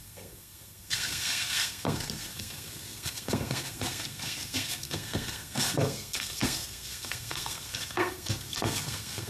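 Kitchen handling sounds starting about half a second in: irregular knocks, taps and clicks on a wooden pastry board, with short scrapes, as a mixing bowl is moved and pastry dough is worked on the board.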